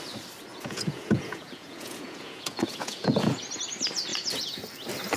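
A bird chirps a quick run of high, falling notes about three and a half seconds in. Under it are scattered knocks, with the sharpest one about a second in.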